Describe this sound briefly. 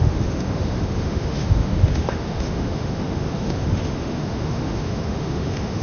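Shiba Inu chewing and tugging at grass close by.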